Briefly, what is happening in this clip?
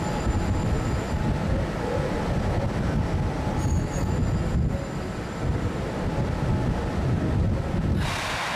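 Long Island Rail Road electric multiple-unit trains (M-7 and M-3 cars) moving along the platform: a steady rumble of wheels on rail.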